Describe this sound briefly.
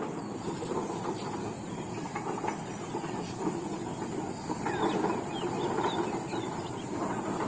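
Outdoor ambience: a steady rumbling background noise with many short bird chirps over it and a thin, high, steady tone.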